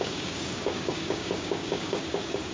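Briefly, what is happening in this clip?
Chinese cleaver chopping garlic on a thick round chopping block.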